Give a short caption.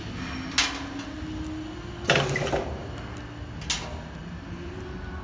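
Nylon cable tie stainless-steel barb inserting machine cycling.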